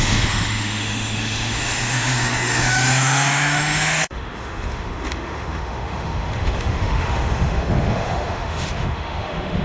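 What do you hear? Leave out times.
Vortex ROK 125cc two-stroke kart engine revving up and down as the Tony Kart laps the circuit.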